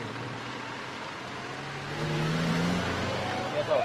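A motor vehicle's engine running close by, its pitch climbing for about a second midway through as it accelerates.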